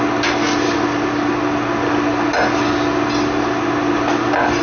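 A kitchen knife knocking on a cutting board while an onion is finished off and scraped into a bowl: four or five scattered sharp knocks, the loudest about two and a half seconds in, over a steady low hum.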